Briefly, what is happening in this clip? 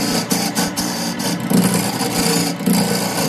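Wood being cut on a spinning lathe: a turning tool scraping and rasping against the wood, with rapid, irregular ticking and clatter over a steady hum.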